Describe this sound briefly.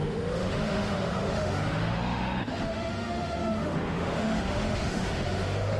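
Side-by-side UTV engine driven hard on a dirt track, its revs climbing and dropping again and again as the throttle is worked through turns.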